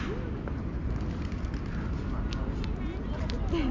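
Busy outdoor ambience: faint voices of people nearby over a steady low rumble on the microphone, with scattered light clicks.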